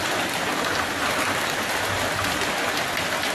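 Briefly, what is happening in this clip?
Steady rain falling, with scattered close drops ticking sharply over the even hiss of the downpour.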